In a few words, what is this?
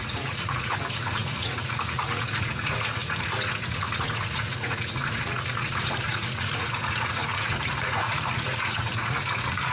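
frying oil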